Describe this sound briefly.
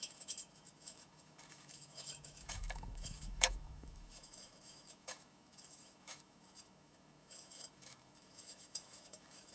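Pine needles rustling and scratching as they are pushed into wire wrapped around a glass vase, with many small clicks and light clinks against the glass.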